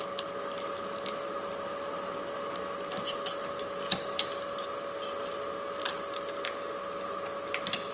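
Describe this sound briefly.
Scattered small clicks and clinks of tools and phone parts being handled on a repair bench, over a steady high whine.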